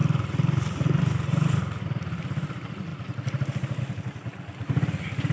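Motorcycle engine running low and steady with an even throb. It cuts off suddenly near the end.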